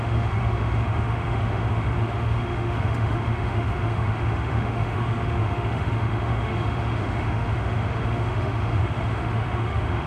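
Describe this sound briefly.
Cabin noise of a Boeing 747-400 taxiing, heard from a window seat over the wing: the Rolls-Royce RB211 engines at low taxi power make a steady low rumble and rush, with a faint steady high whine.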